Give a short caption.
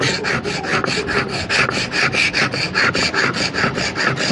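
Steel chisel blade being sharpened on a water-wetted carborundum oil stone.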